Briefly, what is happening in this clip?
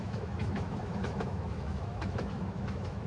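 Open carriages of a 12-inch gauge miniature railway running along the track: a steady low rumble of the wheels on the rails, with scattered clicks and knocks throughout.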